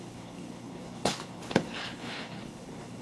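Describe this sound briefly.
Spatula smacked repeatedly against the griddle.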